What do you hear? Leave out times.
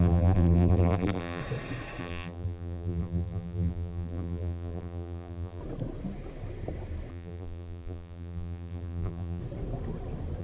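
Scuba diver's regulator breathing heard underwater: short hissing inhales alternate with longer rumbling bursts of exhaled bubbles, about four breaths.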